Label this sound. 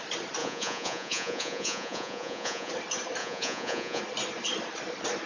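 chopsticks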